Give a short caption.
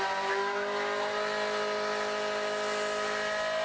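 Drag-racing VW Beetle doing a burnout: the engine revs up and is held at high, steady revs while the rear tyres spin.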